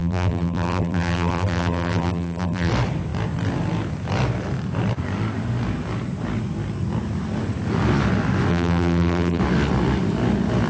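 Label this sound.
engine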